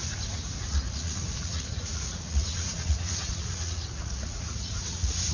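Dry straw rustling and crackling as two puppies wrestle in it, with a few low thumps.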